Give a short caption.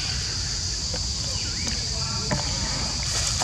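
Steady high-pitched insect drone.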